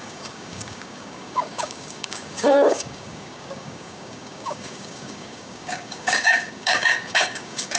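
Chickens clucking: one short cluck about two and a half seconds in, then a run of quick, sharp clucks and clicks in the second half.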